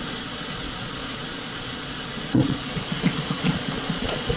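Water running in a kitchen sink while a plastic carbonation bottle is washed by hand, with one sharp knock a little past halfway, followed by small irregular clatters and splashes.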